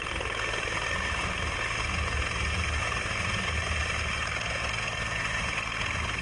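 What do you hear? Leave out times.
Helicopter with a slung Bambi bucket flying in low and passing close.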